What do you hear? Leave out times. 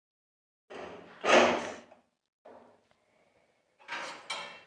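A pressure cooker and a metal ladle being handled: a few short metallic scrapes and clatters.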